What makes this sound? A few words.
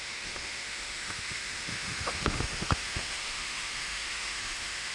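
stream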